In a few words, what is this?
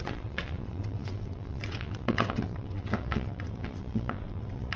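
chalk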